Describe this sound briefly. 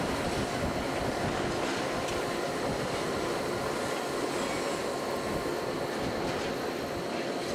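A train of empty autorack cars rolling slowly past, with wheels squealing and clacking over rail joints.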